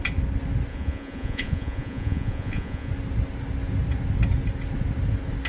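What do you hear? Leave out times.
A few light clicks and taps as a steel skid plate is held and shifted against a Jeep's front differential, over a steady low background hum.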